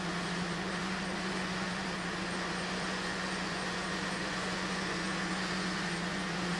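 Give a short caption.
A steady, unchanging machine hum over a broad hiss, with a couple of faint clicks.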